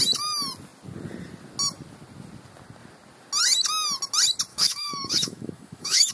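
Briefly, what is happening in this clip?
A dog's squeaky toy squeaking in quick runs as the dog chews it, each squeak rising and falling in pitch.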